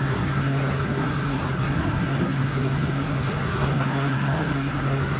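Marine diesel engine in a ship's engine room running at a steady speed, a constant low drone with an even pulsing underneath that does not change.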